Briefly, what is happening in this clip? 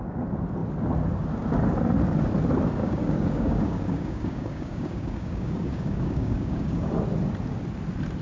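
Rain falling steadily.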